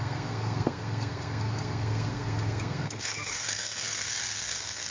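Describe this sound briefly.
Harsh rasping and scraping on a welded steel patch clamped in a bench vise.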